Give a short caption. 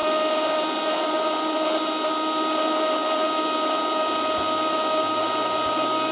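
Prestige Ultra Pro mixer grinder running with its juicer jar, grinding mint leaves, ginger and pepper with water. A few knocks as the jar is set and locked on the base.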